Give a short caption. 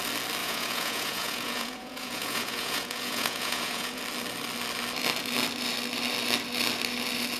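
Wire-feed welder's arc crackling steadily as a gear hub is welded into a steel chain sprocket.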